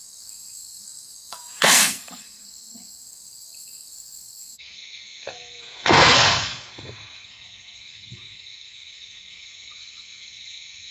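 Two arrow shots at a foam block target. Each is a faint click of the bow's release followed a moment later by the sharp smack of the arrow striking, about one and a half seconds in and again about five and a half seconds in. The second strike is louder and trails off over most of a second. Crickets chirr steadily throughout.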